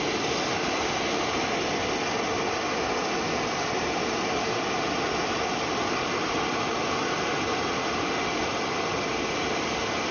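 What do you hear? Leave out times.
Steady whooshing noise of a motor-driven air blower running.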